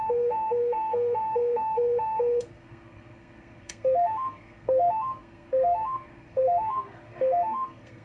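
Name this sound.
paging encoder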